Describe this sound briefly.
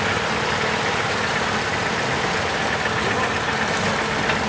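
Several classic cars' engines idling and running slowly as they creep forward in a queue, a steady mixed engine noise.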